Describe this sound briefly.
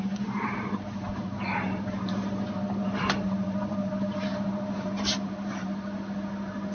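HP ProLiant ML350p Gen8 tower server running, its fans giving a very quiet steady hum with a constant low tone, and a few faint clicks scattered through.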